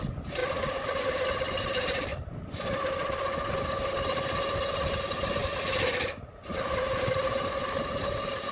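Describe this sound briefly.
A hand-held turning tool cutting a spinning wooden disc on a lathe.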